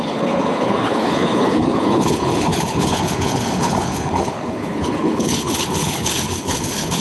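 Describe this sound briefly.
Sydney Light Rail Alstom Citadis low-floor tram passing close by on a curved junction, its steel wheels rumbling on the rails. Thin high-pitched wheel squeals rise and fade at several points.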